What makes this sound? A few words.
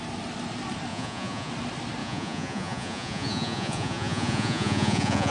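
vehicle engine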